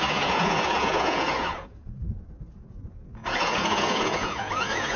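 Brushless electric motor and geartrain of an RC rock crawler whining under throttle as its wheels spin and dig into loose sand. It cuts back for about a second and a half in the middle, then pulls again with the whine rising and falling.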